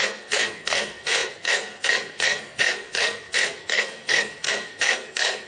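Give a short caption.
About thirty small wind-up metronomes ticking together.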